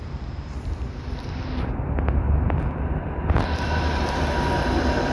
Soundscapes > Urban
A tram passing the recorder in a roundabout. The sound of the tram passing along with some distortion can be heard. Recorded on a Samsung Galaxy A54 5G. The recording was made during a windy and rainy afternoon in Tampere.